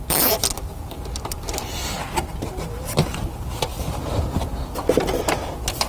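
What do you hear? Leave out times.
Hands fastening trailer wiring to a wiring loom with nylon zip ties: quiet rustling and a few small clicks.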